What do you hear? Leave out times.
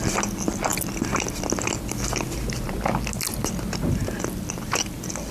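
Close-up chewing of sushi rolls: irregular soft mouth clicks and smacks as a mouthful is chewed.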